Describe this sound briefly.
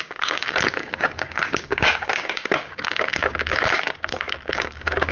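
Clear plastic wrapping crinkling and crackling in dense, irregular sharp crackles as a toy figure is worked out of it by hand.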